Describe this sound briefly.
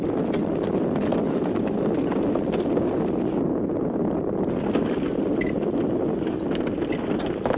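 A herd of horses stampeding at a gallop on a film soundtrack: a dense rumble of many hooves. Three loud stretches start and stop abruptly, and between them come quieter passages of clattering hoofbeats.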